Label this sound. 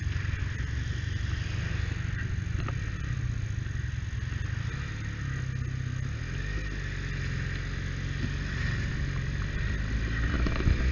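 motorcycle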